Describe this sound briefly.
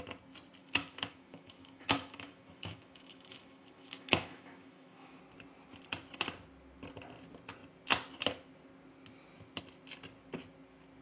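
Small metal repair tools clicking and tapping against an iPhone XS Max's housing in irregular sharp clicks, several of them loud, over a steady low hum.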